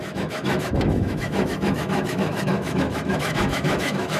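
A putty knife scraping caked grease off the steel bottom of a gas grill's firebox in quick, repeated gritty strokes, several a second, getting louder about a second in.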